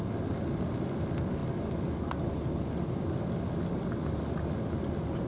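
Two cats eating wet flaked fish from trays: rapid small clicks and smacks of chewing and lapping, with one sharper click about two seconds in, over a steady low rumble.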